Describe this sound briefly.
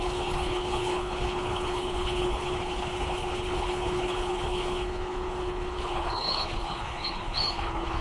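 Walnut-shell media blasting of the intake valves on a Volkswagen 2.0T engine: compressed air driving the media through the intake port gives a steady hiss, over the constant whine of a shop vacuum pulling the spent media and carbon out.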